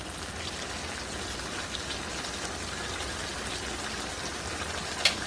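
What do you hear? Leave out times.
Turnip and potato curry cooking in a pan on the stove, giving a faint, steady sizzle.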